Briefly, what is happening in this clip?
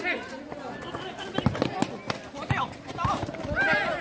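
Voices and shouts of spectators and players.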